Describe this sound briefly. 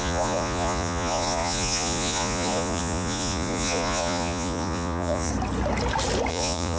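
Shallow river water rushing and splashing, with a few sharp clicks.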